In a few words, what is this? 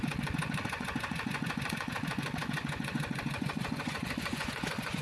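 tractor engine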